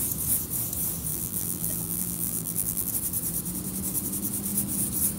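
Toothbrush bristles scrubbing dirt off a small metal token, a quick run of soft, scratchy strokes.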